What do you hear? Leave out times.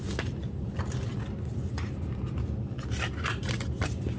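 A few scattered light clicks and taps from album packaging and photocards being handled and sorted, over a low steady background hum.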